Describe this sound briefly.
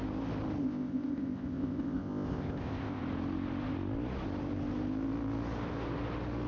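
Yamaha Raptor 700R quad's single-cylinder four-stroke engine running on the trail, its pitch rising and falling with the throttle.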